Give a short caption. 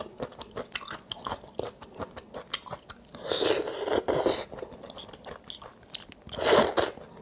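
Close-miked eating of spicy beef bone marrow.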